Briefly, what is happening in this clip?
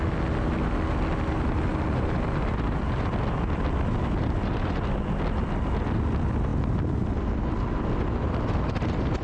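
Flexwing microlight trike in flight: its engine and propeller run steadily under heavy wind rush on the microphone. The engine note shifts slightly in pitch now and then.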